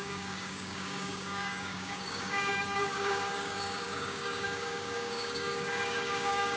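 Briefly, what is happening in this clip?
CNC router running with its spindle set at 24,000 rpm.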